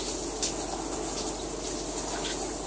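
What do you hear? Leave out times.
Shower running: a steady spray of water that goes on without a break.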